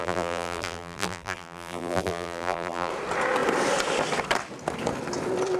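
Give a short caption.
Skateboard wheels rolling with a rushing sound that swells and fades, broken by several sharp clacks of the board hitting the ground.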